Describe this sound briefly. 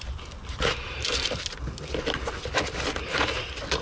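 Irregular metallic clinks and scrapes of hand tools and shock-absorber mounting hardware being worked.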